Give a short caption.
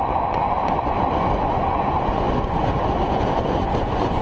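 Steady rushing wind and tyre noise picked up by an action camera mounted on a road bicycle moving at speed.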